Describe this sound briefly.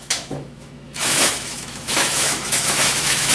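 Water being poured into the plastic tub of a small washing machine, splashing steadily in several long pours with short breaks.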